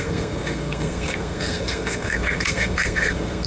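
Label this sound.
scissors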